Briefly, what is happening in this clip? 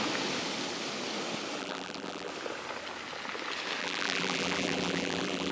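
Small waves breaking and washing up a pebble beach, the foam hissing: light surf of a sea settling after a storm.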